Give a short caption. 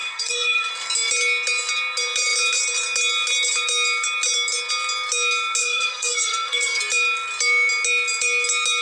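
Metal bells worn by a flock of sheep clanging continuously as the animals mill around, with a dense jangle of strikes over several steady ringing bell tones.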